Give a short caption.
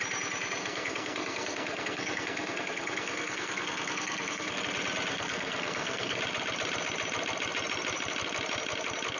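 Mitsubishi 11 horizontal single-cylinder diesel engine running steadily with an even chug of firing strokes.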